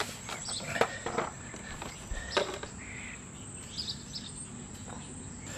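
Outdoor ambience of insects trilling steadily at a high pitch, with a few light clicks and taps in the first three seconds and faint bird chirps.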